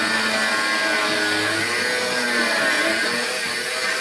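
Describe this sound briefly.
Angle grinder running steadily, a high whine over hiss whose pitch sags and recovers as the load on the disc changes.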